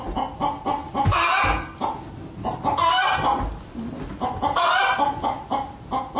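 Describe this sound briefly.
Chickens clucking in quick short notes.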